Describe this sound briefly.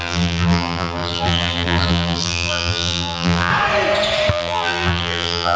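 Live gym game sound: a basketball bouncing on a hardwood court again and again over indistinct voices of players and spectators, all echoing in a large hall.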